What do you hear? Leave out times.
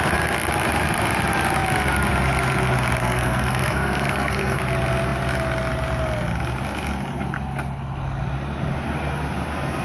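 Kubota M6040 tractor's diesel engine working under load in mud, its pitch rising and falling as it revs up and eases off.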